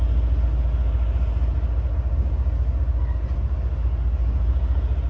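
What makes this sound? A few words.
locomotive engine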